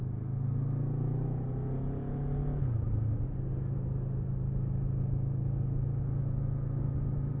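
Kawasaki Versys 650 parallel-twin engine running steadily under way, heard from on the bike, with a step down in engine pitch about two and a half seconds in.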